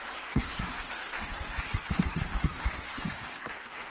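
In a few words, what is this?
applause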